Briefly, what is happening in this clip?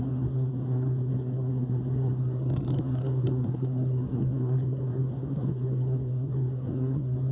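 The ATR 72-600's Pratt & Whitney PW127M turboprop engines and propellers, heard from inside the cabin.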